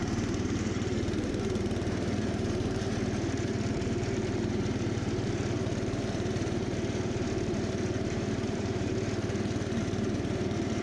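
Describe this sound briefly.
Kohler K241 10 hp single-cylinder engine of a 1972 Gravely Commercial 10A walk-behind tractor running steadily under load while its snowblower throws snow. A faint wavering whine sits over the engine's steady drone.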